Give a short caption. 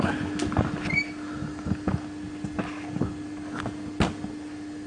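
Handling noise.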